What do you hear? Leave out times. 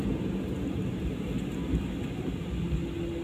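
Boeing 737-800 heard from inside the cabin during the landing.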